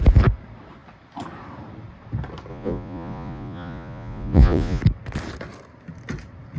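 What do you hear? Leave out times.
Handling noises as a gift box is taken out of its clear plastic bag: scattered knocks and thumps.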